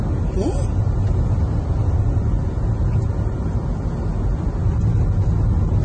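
Steady low road and engine rumble inside a moving car's cabin, with a brief faint squeak about half a second in.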